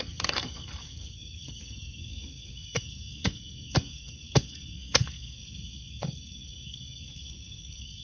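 Steady high drone of night insects such as crickets, over which come sharp wood cracks at a campfire: a couple near the start, then five about half a second apart in the middle, the last of these the loudest, and one more a second later.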